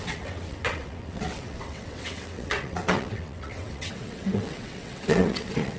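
Irregular clatter of knocks and clicks over a steady low hum, with the loudest knocks about three-quarters of the way through.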